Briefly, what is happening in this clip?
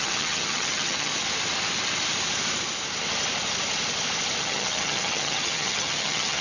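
Band sawmill running steadily, its band-saw blade cutting through gmelina (white teak) timber, with a loud, even mechanical drone.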